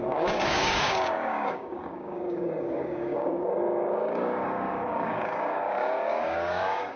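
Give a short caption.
Shelby Mustang's V8 revved in a few sharp blips.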